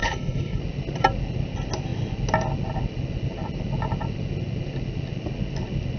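A few light clicks and taps as a metal ruler is laid down and shifted on a clay slab and wooden board, the sharpest about a second in.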